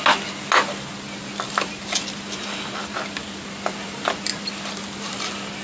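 Hand cutters snipping and working at the outer jacket of a multicore cable: two sharp snips about half a second in, then softer clicks and scrapes, over a faint steady hum.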